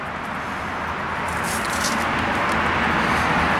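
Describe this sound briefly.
Steady background noise, a low rumble with hiss that swells slowly.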